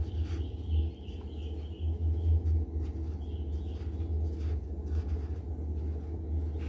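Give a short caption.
Soft rustling and light clicks from hands stuffing polyester fiberfill into a crocheted amigurumi head, over a steady low hum.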